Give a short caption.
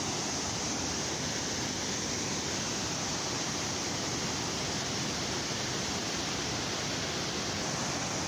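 Overflow water from a full reservoir spilling over a dam's spillway and crashing down a rocky cascade: a loud, steady rush of falling water.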